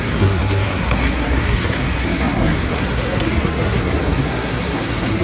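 Steady background noise of a large indoor exhibition hall, with faint footsteps on a concrete floor.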